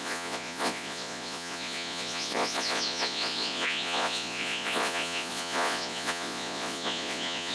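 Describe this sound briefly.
Spring rain falling around a forest pond: a steady light patter with scattered big drops tapping sharply now and then, the loudest sounds.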